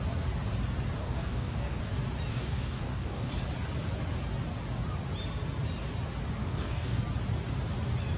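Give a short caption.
Steady outdoor background noise: a low rumble under an even hiss, with a few faint, short high chirps.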